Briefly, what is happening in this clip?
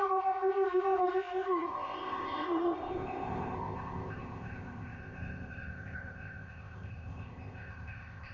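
Stadler FLIRT diesel multiple unit sounding its horn in the grade-crossing pattern as it approaches and passes: two long blasts, a short one and a final long one. A rush of noise comes as the railcar goes by close, and the last blast drops in pitch as the train moves away.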